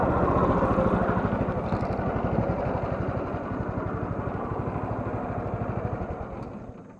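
Small boat engine running steadily, with water rushing along the hull, then dying away about six and a half seconds in.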